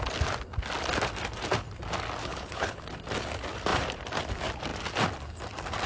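Plastic zip-top bag crinkling as chicken legs are worked around inside it to coat them in seasoned flour, an irregular rustle with a few sharper crackles.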